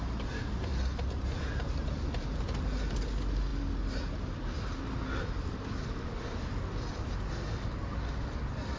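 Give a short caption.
City street traffic heard from a moving bicycle, with a steady low rumble of wind on the microphone.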